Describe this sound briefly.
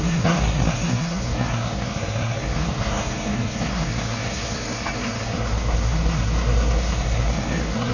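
Sumitomo hydraulic excavator's diesel engine running steadily.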